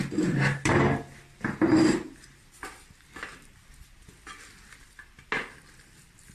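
Handling of a Thermomix's stainless-steel mixing bowl. There is a sharp knock about half a second in as the bowl is moved, then a plastic spatula scrapes and knocks biscuit dough out of it into a glass bowl, in a few light, uneven strokes that thin out.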